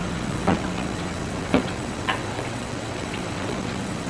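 Three short knocks or clicks, irregularly spaced within a couple of seconds, over a steady low hum.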